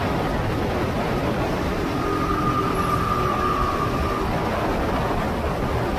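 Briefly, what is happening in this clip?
Go-kart engine running at racing speed, a steady loud drone mixed with rushing noise.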